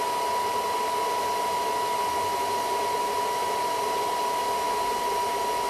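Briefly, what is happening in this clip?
Handheld hair dryer blowing steadily with a high whine, heating a smartphone's glass back to soften its adhesive.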